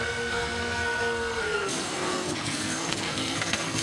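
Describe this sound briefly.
Modified V8 burnout cars, a Holden Torana and a supercharged Holden Commodore wagon, revving hard with their rear tyres spinning in smoke, in a string of short clips.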